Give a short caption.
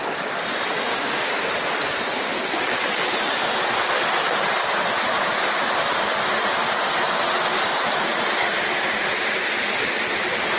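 Small waterfall and mountain stream rushing steadily over rocks.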